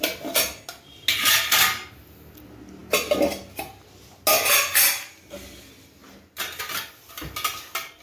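Stainless steel containers and lids clinking and clattering against one another as they are handled and lifted out of a kitchen drawer: a run of sharp metal clinks, loudest about one and a half and four and a half seconds in.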